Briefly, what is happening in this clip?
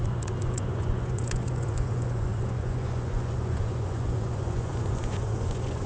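Wooden beehive top cover being pried up and lifted off the hive body.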